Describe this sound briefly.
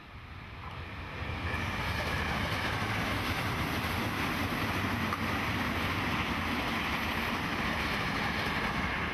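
Electric train passing on the tracks just beside the path.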